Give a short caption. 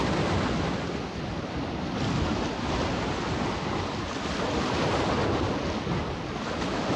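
Adriatic Sea waves washing onto the shore in a continuous, swelling and ebbing wash.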